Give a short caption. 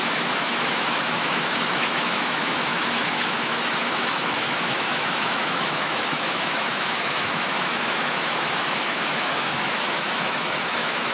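Heavy rain falling steadily on a lawn and yard, a dense even hiss with no let-up.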